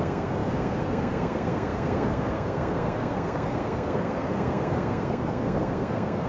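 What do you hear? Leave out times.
Steady rushing water noise, an even unbroken hiss that does not change.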